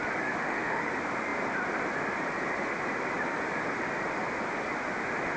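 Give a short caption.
Steady shortwave radio static and hiss from a Perseus SDR receiver tuned in AM to a weak signal on 3275.9 kHz, muffled with little treble.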